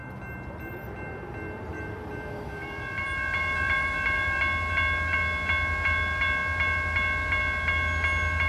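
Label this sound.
crossing bell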